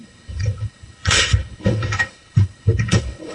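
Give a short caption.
Small clicks and knocks of a 1:24 die-cast model car's parts being handled and snapped shut, its hinged engine cover and rear wing among them.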